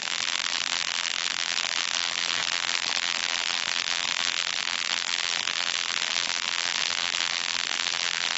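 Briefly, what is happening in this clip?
Heavy rain pouring down, a loud, steady hiss with no break.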